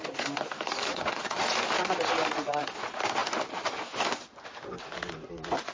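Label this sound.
paper bag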